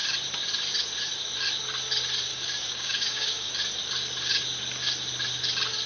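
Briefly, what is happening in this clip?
A chorus of crickets and other night insects trilling steadily in fast, even pulses, over a faint low hum.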